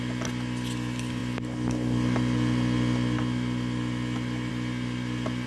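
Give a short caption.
Steady low machine hum throughout.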